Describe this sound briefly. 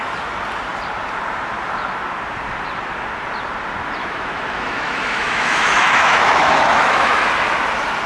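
City road traffic.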